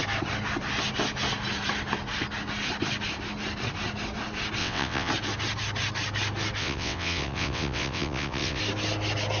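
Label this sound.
cloth wiping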